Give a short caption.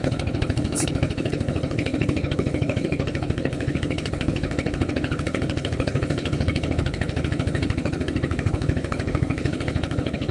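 Small engine of a 'ces' motor boat running steadily with an even, rapid putter.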